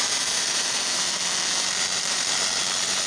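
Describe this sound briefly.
Spark plug on an MSD capacitor-discharge ignition firing in multiple-spark-discharge mode, several sparks across the gap on each trigger: a steady, fast crackling buzz.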